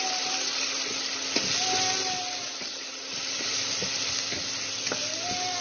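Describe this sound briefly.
Chopped onion, carrot, green chilli and ginger sizzling in hot oil in a stainless steel pot as they are sautéed, stirred with a wooden slotted spatula that knocks and scrapes against the pot in frequent short clacks.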